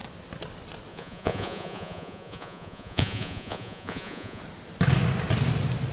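A futsal ball being kicked on a sports-hall floor: three sharp kicks about one and a half, three and a quarter and four and a half seconds in, the last the loudest, each ringing on in the hall.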